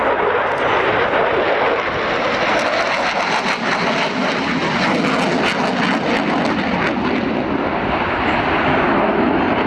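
Dassault Rafale's twin Snecma M88 jet engines running loud and steady through a display manoeuvre in afterburner. A rough, crackling stretch comes in the middle, and the pitch of the jet noise slowly sinks toward the end.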